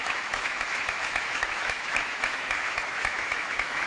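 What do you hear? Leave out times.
Audience applause: many people clapping at an even level.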